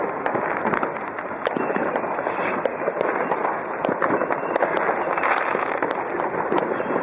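Many fireworks and firecrackers going off at once: a dense, unbroken crackle of pops and sharp bangs overlapping one another.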